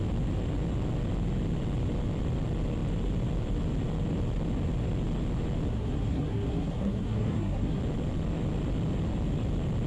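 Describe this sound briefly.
Cabin noise inside an Airbus A319 airliner descending on approach to land: the jet engines and the airflow over the fuselage make a constant low rumble and rush that holds level throughout, with a faint thin steady tone over it.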